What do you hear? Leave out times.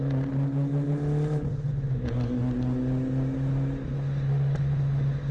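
Mitsubishi Lancer Evolution's turbocharged 4G63 inline-four engine heard from inside the cabin while driving. The revs climb and drop back at several gear changes.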